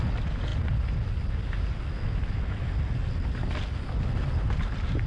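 Wind rushing over the microphone of a mountain bike ridden fast down a dirt jump line, a steady low rumble with scattered clicks and rattles from the bike.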